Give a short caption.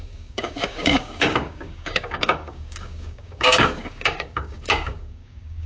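A steel pry bar levering and scraping against a Honda Civic's front CV axle inner joint and the transmission case, making irregular metallic clicks and knocks as the axle is worked out of the transmission.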